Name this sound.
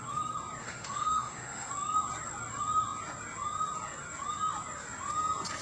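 siren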